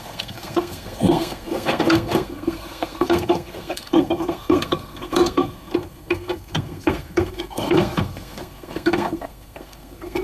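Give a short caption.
Hands working on parts under a classic Mini's dashboard: irregular clicks, knocks and light clattering rattles.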